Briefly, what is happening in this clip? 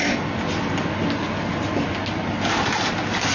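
Kitchen handling sounds: a plastic bacon packet crinkling and rustling as it is handled.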